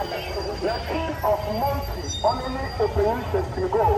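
A high-pitched voice gliding up and down in pitch in short phrases, over a steady low background rumble.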